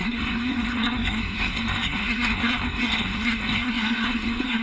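Drag race car's engine running steadily at low speed, heard from inside the car, as an even drone with no revving.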